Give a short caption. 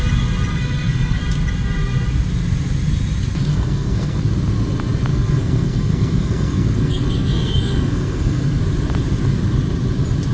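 Dense rush-hour city traffic heard from inside a car: a steady low rumble of engines and tyres.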